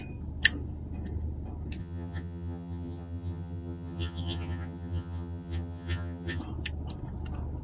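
Light, irregular clicks and ticks from a Shimano Sahara C5000XG spinning reel being handled and its handle turned, with two sharper clicks about half a second and half a second in. A steady low hum runs underneath.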